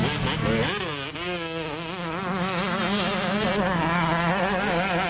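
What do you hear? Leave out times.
Motocross dirt bike engines revving hard, the pitch rising and falling again and again as the throttle is opened and shut over the jumps, with another bike's engine running more steadily underneath.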